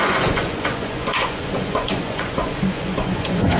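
Dapol N gauge Class 56 model locomotive on a DCC test run after repair, heard only as a few faint, irregular ticks of its wheels over the rail joints against near silence.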